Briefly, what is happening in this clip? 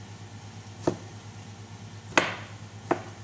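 Kitchen knife chopping tomatoes: irregular sharp knocks of the blade striking the cutting surface, sometimes two or three in quick succession, with pauses between runs.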